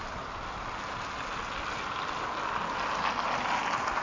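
Tram running along the line, heard from inside the car: a steady rumble of wheels on rails with a faint steady whine, growing somewhat louder a little past halfway.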